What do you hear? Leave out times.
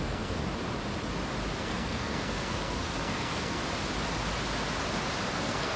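Whitewater rapids of a fast, glacier-fed mountain river rushing over stones and boulders: a loud, steady rushing noise.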